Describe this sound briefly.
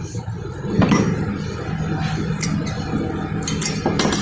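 Brake pads and a cast caliper mount bracket handled on a rag-covered tool chest: scattered metal clicks and clinks.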